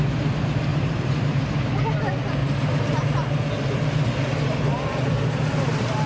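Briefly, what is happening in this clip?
A car engine idling steadily, a constant low hum throughout, with indistinct chatter from people around it.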